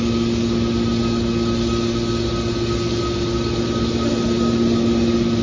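Hydraulic power unit of a scrap metal baler running: a steady hum with a low fixed whine, a little louder near the end.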